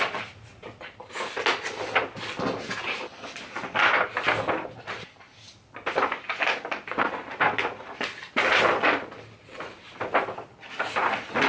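Sheets of drawing paper rustling and crinkling as they are handled and swapped, in irregular bursts with several louder crackles.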